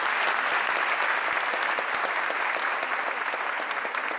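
Large indoor audience applauding, a dense patter of many hands clapping that slowly dies down toward the end.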